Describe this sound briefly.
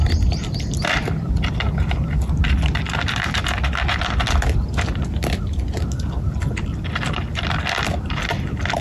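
A dog eating from a plastic bowl.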